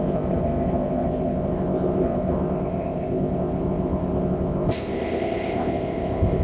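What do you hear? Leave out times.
A JR 201 series chopper-controlled electric commuter train running, heard from inside the car: steady humming tones over the rumble of wheels on rail.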